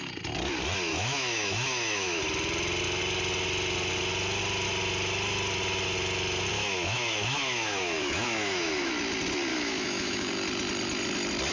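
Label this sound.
chainsaw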